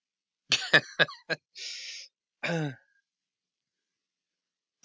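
Coughing and throat clearing: a quick run of short coughs, then a breathy sigh and a short groan falling in pitch. A single click near the end.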